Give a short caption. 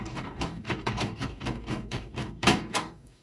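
Phillips screwdriver backing out motherboard screws in a desktop PC's metal chassis: three stretches of rapid clicking and rattling as the screws turn, with separate sharp clicks and knocks between them.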